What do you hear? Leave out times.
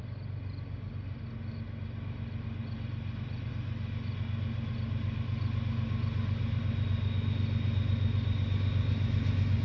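Two GE diesel-electric freight locomotives, a CN ES44DC leading and a BC Rail C44-9WL trailing, approach under power.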